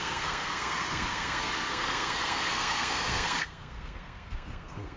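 Pressure washer spray from a wand hitting house siding: a loud, steady hiss that cuts off abruptly about three and a half seconds in as the trigger is released. A low hum carries on underneath, with a couple of sharp clicks near the end.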